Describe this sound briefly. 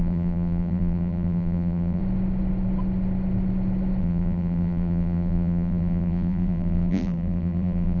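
John Deere 6170R tractor idling, heard from inside the cab as a steady drone with a strong, unchanging low hum.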